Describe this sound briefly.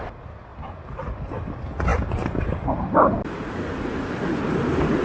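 A dog whimpers and yips a few times.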